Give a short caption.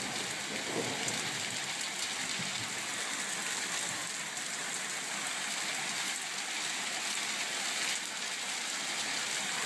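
Hailstones falling heavily onto a paved path, lawn and shrubs: a steady, dense hiss of countless small impacts.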